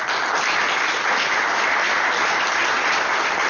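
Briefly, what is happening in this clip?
Audience applauding, with many hands clapping.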